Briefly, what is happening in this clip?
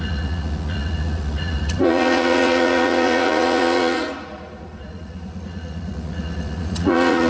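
Norfolk Southern ES44AC diesel locomotive sounding its multi-chime air horn in the grade-crossing pattern: long, long, short, long.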